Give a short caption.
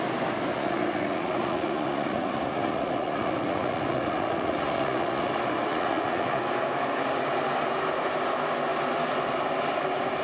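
Dirt-track race cars running at speed around an oval, several engines at once.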